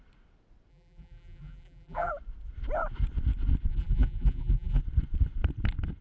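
A beagle running flat out with a GoPro strapped to her: fast thumps of her strides jolting the camera, which grow loud about two seconds in. Two short barks come about a second apart as the running picks up.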